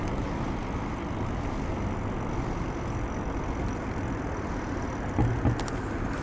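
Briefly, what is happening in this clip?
Steady road noise with motor traffic, picked up on a bicycle rider's clip-on mic during a ride.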